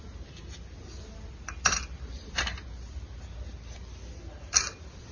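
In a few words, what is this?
clothespin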